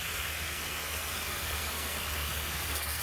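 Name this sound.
angle grinder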